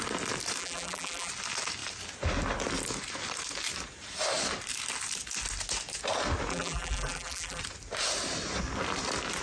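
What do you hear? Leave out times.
Hands squeezing and crushing loose gym chalk powder, giving a run of irregular, crumbly crunching and crackling as the packed chalk compresses and breaks apart in repeated squeezes.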